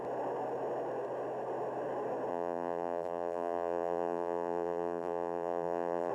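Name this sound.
jet engine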